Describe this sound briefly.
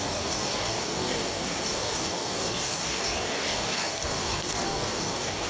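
Outdoor nature ambience: a steady, evenly pulsing high insect trill with scattered short, high bird chirps over a background hiss.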